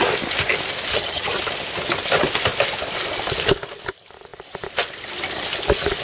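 Crunching and scraping of crampons and ice tools on ice and snow, with scattered sharp clicks, and a brief lull about halfway through.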